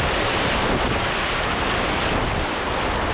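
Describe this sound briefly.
Rushing river whitewater with wind buffeting the microphone: a steady, even wash of noise.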